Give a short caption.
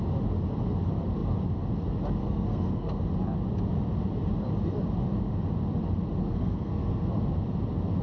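Steady cabin noise inside an Airbus A320-214 on approach: the low hum of its CFM56 engines and the rush of air past the fuselage, heard from a seat over the wing.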